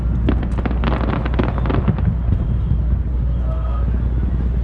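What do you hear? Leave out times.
Aerial fireworks bursting and crackling.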